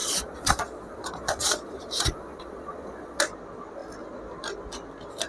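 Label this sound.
paper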